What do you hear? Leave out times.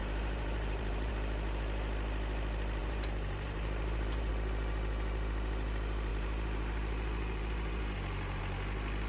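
Diesel engine of a combine harvester converted into a loader, running steadily at idle.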